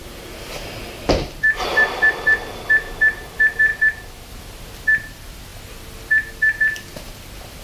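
A phone's keypad beeping as a number is dialled: about a dozen short key-press beeps, all at the same pitch, in quick runs with pauses between. A single thump comes about a second in.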